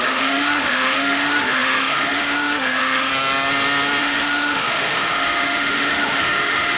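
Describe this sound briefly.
Arrows A23 Formula One car's Cosworth V10 engine, heard from onboard at full throttle. It eases off and picks up again early, climbs through several quick upshifts, holds high revs flat out.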